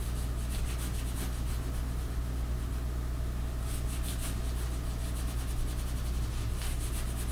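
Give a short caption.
A drawing tool rubbing and scratching on paper in irregular shading strokes, over a steady low hum.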